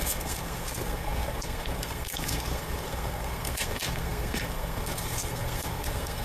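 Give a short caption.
Paper strip rustling and crinkling as it is handled and taped, with tape pulled from a desk tape dispenser and torn off on its cutter. A scatter of small clicks and rustles.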